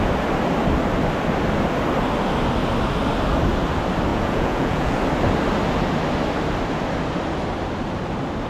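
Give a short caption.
Water pouring over a dam spillway and rushing through a rocky river as white-water rapids.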